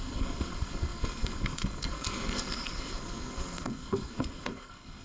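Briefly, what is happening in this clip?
Dogs right against the camera, their fur and noses rubbing over the microphone.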